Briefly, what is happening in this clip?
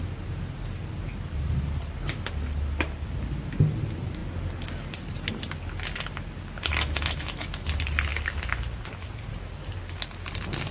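Plastic piping bag crinkling as it is squeezed, with glossy slime crackling in bursts as it pushes out of the cut tip and piles into the bowl.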